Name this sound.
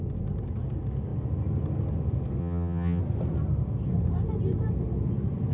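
bus engine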